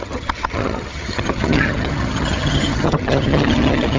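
Mountain bike rolling down a dry dirt and rock trail: tyres on loose rock and the bike rattling over the bumps, growing louder about halfway through.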